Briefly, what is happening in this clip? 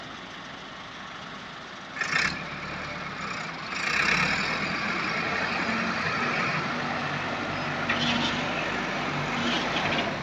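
Massey Ferguson 385 tractor's diesel engine running while working a front loader, growing louder in two long stretches as it pulls harder.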